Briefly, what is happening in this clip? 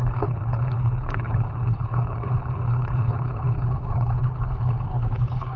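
Steady low wind rumble and road noise on a bicycle-mounted action camera's microphone while riding, with a few sharp clicks.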